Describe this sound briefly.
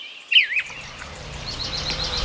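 Songbirds singing continuously, with many quick rising and falling chirps and repeated trills.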